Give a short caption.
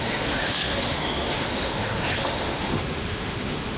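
Southern cassowary chicks peeping.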